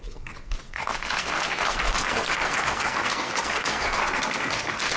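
Audience applauding, picking up after a few scattered claps to steady, full applause about a second in.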